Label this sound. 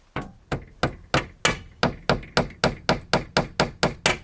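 hammer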